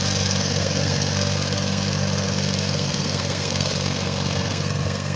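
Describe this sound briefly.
Kubota L4018 tractor's diesel engine running under load as it pulls a rotary tiller.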